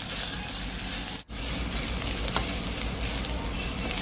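Shallots, onion, curry leaves and dried red chillies frying in oil in a nonstick pan with chilli powder, a steady sizzle as a spatula stirs them, with a few light ticks of the spatula on the pan. The sound drops out for an instant about one and a half seconds in.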